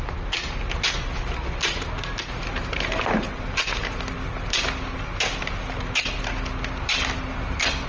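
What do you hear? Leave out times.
Sharp metal clicks and clinks, about nine of them at uneven intervals, as piston rings are handled and fitted onto the pistons of a HOWO truck diesel engine, over a steady low hum.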